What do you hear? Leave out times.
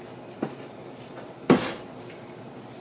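Gloved hands handling small engine parts and a plastic motor-oil bottle on a workbench: a few scattered light clicks and knocks.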